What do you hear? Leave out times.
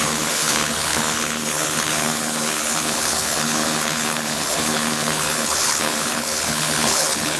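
High-pressure washer spraying: the water jet hisses steadily as it hits a tree root to strip its bark, over the washer's motor hum.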